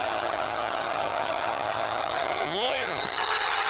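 Basketball arena crowd noise during live play, with a ball bouncing on the hardwood court. Near the end a voice shouts, and a short high referee's whistle stops play for a jump ball.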